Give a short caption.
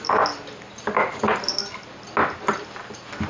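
Wooden blocks and sliders of a Nina Ottosson Dog Fighter puzzle board knocking and scraping as a puppy paws and noses at them: irregular short knocks and brief scuffs, a dozen or so.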